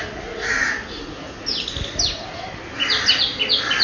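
Birds chirping outdoors: two quick falling whistles, then a run of short repeated notes near the end.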